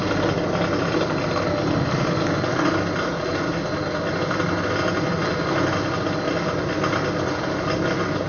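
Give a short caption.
Hoover W3590 single-tub washing machine running its wash: the electric motor hums steadily while the side-wall pulsator churns the sudsy whites in the tub.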